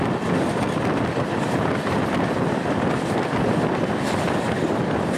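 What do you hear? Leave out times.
Passenger train running at speed, heard from an open coach doorway: a loud, steady rumble of wheels on rails with scattered clickety-clack clicks, passing through a rock tunnel.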